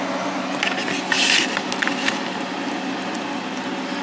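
Steady low hum of running bench equipment, with a few light clicks and knocks in the first half as a power cord and circuit board are handled.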